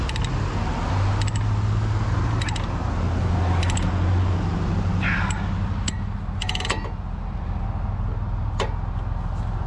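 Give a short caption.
Heavy truck's diesel engine and road noise droning inside the cab while driving.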